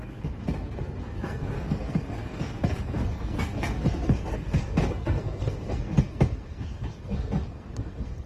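Steel wheels of passing passenger coaches clickety-clacking over the rail joints, with a steady rumble underneath. The clatter eases off near the end as the last car goes by.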